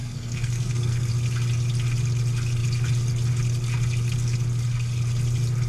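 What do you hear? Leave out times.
Samsung top-load washer heard from inside its drum: a steady low motor hum as the drum spins the dry load.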